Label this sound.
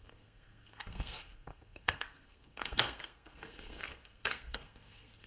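plastic bag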